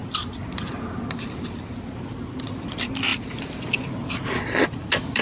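Knife blade scraping and clicking against a raw wild oyster's shell as it is shucked: a scatter of sharp clicks and short scrapes, the loudest few about four and a half seconds in.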